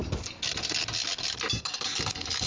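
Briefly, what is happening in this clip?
Ratchet wrench clicking in fast runs of strokes, tightening nylock nuts on the bolts that hold a wave brake rotor to its carrier hat.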